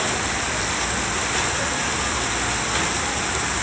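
Steady rushing and hissing of running water from a water park's splash-play features, an even, unbroken noise.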